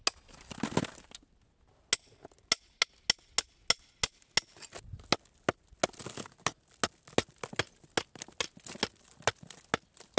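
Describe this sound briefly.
Hand tools striking earth and soft rock while a cave is dug out.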